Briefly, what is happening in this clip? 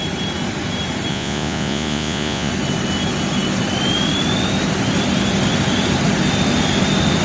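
Fire engine's diesel engine and pump running steadily: a continuous low hum that grows gradually louder. Faint high-pitched chirps come and go over it.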